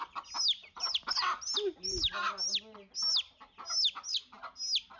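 Young chick peeping loudly and repeatedly while held in a hand, about three high, falling peeps a second, the shrill calls a chick makes when handled; a few lower clucks, typical of a hen, come in around two seconds in.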